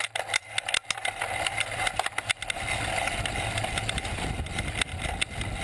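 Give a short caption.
Mountain bike rolling over a loose gravel and rock trail: a steady rumble of the knobby tyres on stones with constant rattling and knocks from the bike and its mounted camera.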